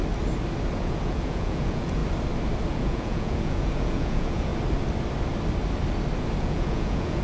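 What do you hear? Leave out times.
Steady rushing of airflow and engines heard on the flight deck of an Airbus A380 on final approach, gear down and flaps full.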